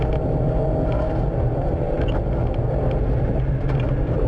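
Rally car engine running hard at a steady pitch, heard from inside the car, over gravel road noise with a few short knocks.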